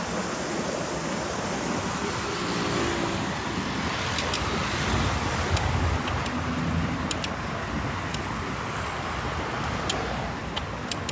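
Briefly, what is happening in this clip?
Steady road traffic noise from a busy avenue as cars pass.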